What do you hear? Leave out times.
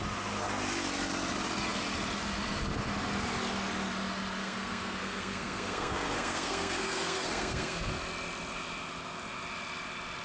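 Engines running steadily.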